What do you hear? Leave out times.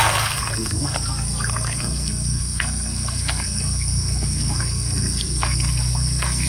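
Lakeside ambience: a steady high-pitched insect chorus over a low rumble.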